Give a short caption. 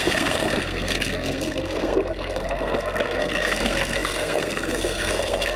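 Muffled rushing and gurgling of seawater around a camera held underwater, with a low steady hum underneath.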